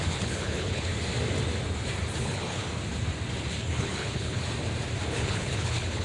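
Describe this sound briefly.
Freight train cars rolling past close by: a steady low rumble of steel wheels on rail, with scattered clicks and clanks from the wheels and couplers.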